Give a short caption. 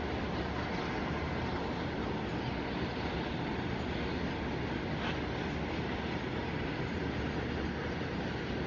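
Freight train of tank wagons rolling past, a steady, continuous rumble of wheels on the rails.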